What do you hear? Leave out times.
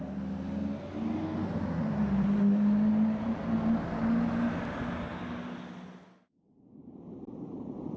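Lamborghini Aventador LP700-4's V12 engine running, with small throttle blips.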